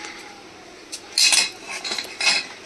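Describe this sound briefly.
Metal clanking and clinking.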